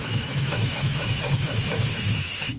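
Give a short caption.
Heavy-duty automatic rope sewing machine stitching a climbing rope: rapid, continuous needle strokes under a steady hiss.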